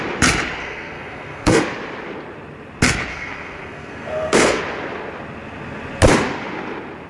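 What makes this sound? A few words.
fireworks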